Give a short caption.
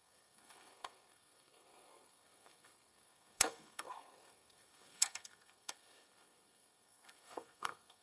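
Irregular sharp metallic clicks and clinks of a spanner and loose metal parts as the timing-belt tensioner is undone.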